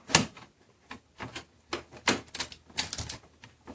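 Irregular light clicks and taps of a motherboard being nudged and seated against a metal PC case and its I/O backplate while it is brought into alignment. The sharpest tap comes about a third of a second in, and smaller clicks follow every half second or so.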